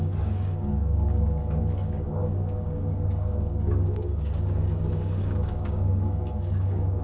South End Ave, New York, NY, USA - Blue moon 2004
An on-site recording of the O+A installation Blue moon transforming the ambience around the small marina in real time with a resonance tube